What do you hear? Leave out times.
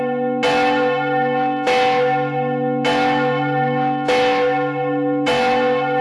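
Large church bell swinging in its frame.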